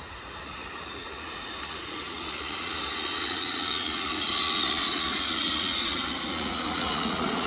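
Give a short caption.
Boeing KC-135 Stratotanker's four jet engines on landing approach, growing louder as it passes low and close.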